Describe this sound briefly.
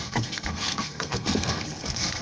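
Plastic pour spout being twisted onto the threaded neck of a plastic 20-litre fuel jerrycan: irregular scraping clicks and knocks of plastic on plastic as the threads are worked. The spout is not seating right, which the man takes for a cross-threaded fit.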